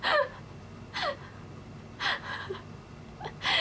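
A woman's voice making four short, breathy sounds without words, about a second apart, each falling in pitch.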